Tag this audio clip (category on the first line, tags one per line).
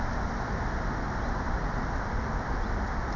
Soundscapes > Nature
raspberry-pi
nature
alice-holt-forest
natural-soundscape
phenological-recording
meadow
soundscape
field-recording